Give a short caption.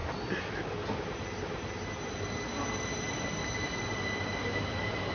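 Washington Metro subway train pulling out along the platform: a steady rumble of wheels and running gear under a few thin, steady high whines.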